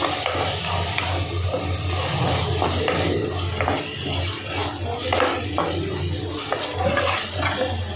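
Wooden spatula stirring onions and ginger-garlic and coconut paste frying in oil and ghee in a clay pot, with a steady sizzle and scattered light taps of the spatula against the pot.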